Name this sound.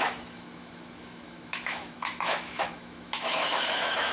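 RC toy car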